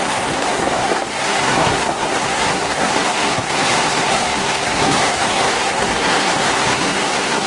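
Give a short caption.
Sugar mill cane-preparation machinery running: the first cane cutter and carrier moving knifed, shredded cane. The noise is loud and steady, with a constant tone running through it.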